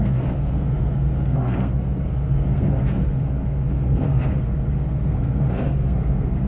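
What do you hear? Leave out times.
Fiat Punto cabin while driving on a snowy, slushy road: steady engine hum and tyre noise.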